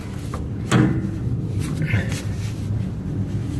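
Steel brake spring tool working against a drum brake's shoe return springs and hardware: a sharp click about half a second in, then faint scraping while the spring resists coming off.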